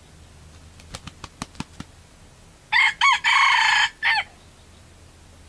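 Red junglefowl rooster crowing once: a short four-part crow that stops abruptly, preceded about a second earlier by a quick run of six sharp claps as the rooster beats its wings.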